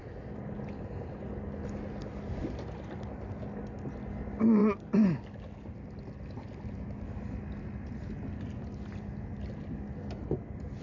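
Fishing boat's engine running with a steady hum, over a wash of water and wind noise. About four and a half seconds in, a short loud voice call comes twice.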